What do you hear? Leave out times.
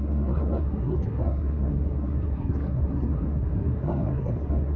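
Steady deep drone of a jet airliner's cabin in cruise, the engines and airflow running evenly, with voices talking under it.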